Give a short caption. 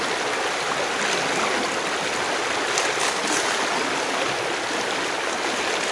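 Steady rushing of a flowing river, with a few light ticks.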